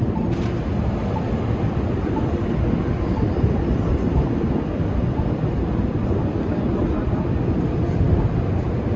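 Steady city street noise: a continuous low rumble of traffic with hiss over it, with no single event standing out.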